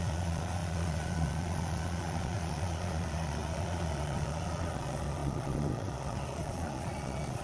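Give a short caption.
Kubota rice combine harvester's diesel engine running steadily as the tracked machine crawls through deep mud, a continuous low drone.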